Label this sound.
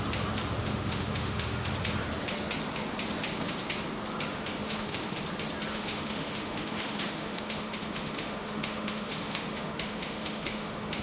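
neck massage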